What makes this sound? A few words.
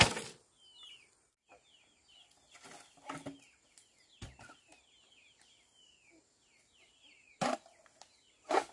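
knocking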